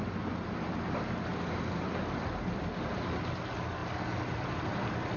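Sea-Doo personal watercraft running slowly at idle speed: a steady low engine hum with water wash.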